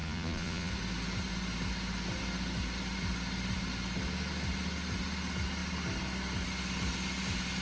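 Electric food processor running continuously with a steady motor whir, blending a thick eggplant dip toward a creamy purée.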